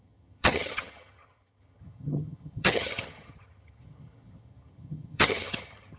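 AR-15 rifle fired in slow, single aimed shots: three sharp cracks about two and a half seconds apart, and a fourth right at the end. Each is followed a moment later by a fainter second report.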